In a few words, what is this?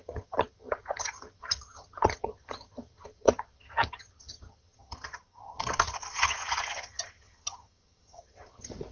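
eating pastry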